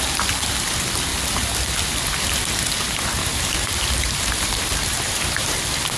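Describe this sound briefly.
Steady rain falling on a wet path and leaves: an even hiss with scattered sharp ticks of single drops landing.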